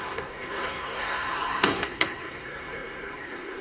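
Small unbranded robot vacuum cleaner running: a steady motor whine made of several held tones. Two sharp clicks about two seconds in.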